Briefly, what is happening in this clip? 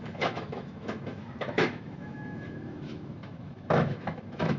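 Portable gas stove being handled and lit: four separate sharp clicks and knocks.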